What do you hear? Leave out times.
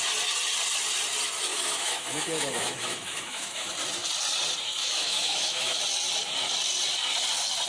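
Water jet from a Proffix 12 V DC portable pressure washer spraying onto wet concrete and a car's wheel and wheel arch, a steady hiss of spray.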